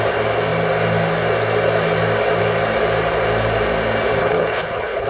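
Rushing water of the Elqui River's rapids, a steady even noise, with a low steady hum underneath.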